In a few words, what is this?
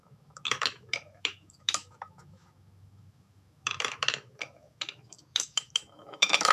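marble run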